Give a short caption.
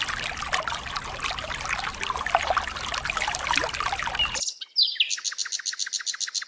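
Water pouring from above and splashing onto plastic toy trucks standing in a puddle.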